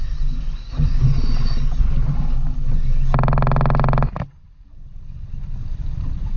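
Shimano Stella spinning reel's drag buzzing for about a second, a fast rapid clicking as a hooked bluefin tuna pulls line, then cutting off sharply. A steady low rumble runs underneath.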